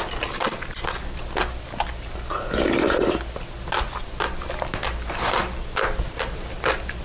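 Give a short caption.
Slurping and wet chewing of spicy black noodles: several noisy slurps.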